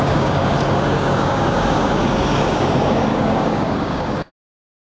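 Steady low engine hum and rumble of road traffic, cutting off abruptly about four and a half seconds in.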